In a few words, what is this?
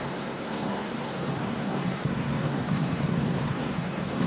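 hiss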